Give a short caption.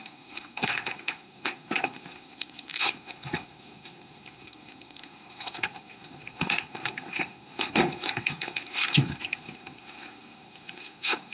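Folding-kayak frame being assembled by hand: an irregular string of sharp clicks and knocks as frame tubes and ribs are fitted and snapped together.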